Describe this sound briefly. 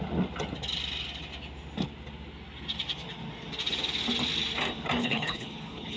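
SANY SY220 crawler excavator's diesel engine running steadily while it works a rock pile, with repeated knocks and scrapes of stone against the steel bucket.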